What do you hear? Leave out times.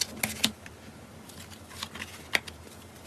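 Tarot cards being dealt and laid out one after another.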